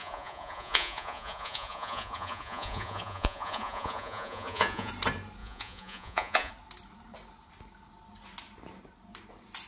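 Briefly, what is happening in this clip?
Beef karahi simmering and sizzling in a metal pot, with a wooden spoon scraping and knocking against the pot.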